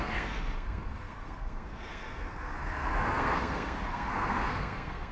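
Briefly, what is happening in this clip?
Two cars passing close by in the opposite direction.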